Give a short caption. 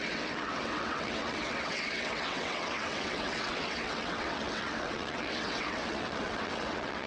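Fixed-wing aircraft engines running loud and steady.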